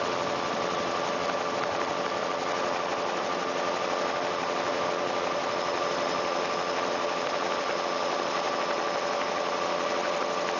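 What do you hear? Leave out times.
OH-58 Kiowa helicopter in flight, its turbine and rotor running at a constant steady pitch: an even hum with a higher whine over a wash of noise, unchanging throughout.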